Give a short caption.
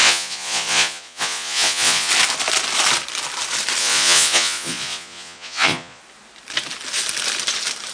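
Plastic wrapping and paper crinkling and rustling as packing material and printed sheets are unwrapped and handled, with a few short knocks.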